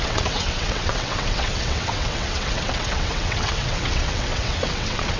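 Steady rain falling, with scattered close drops ticking as they strike nearby surfaces.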